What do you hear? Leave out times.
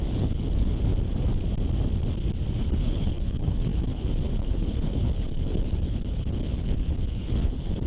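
Wind buffeting an outdoor nest-cam microphone: a loud, steady rumble with a constant high hiss above it.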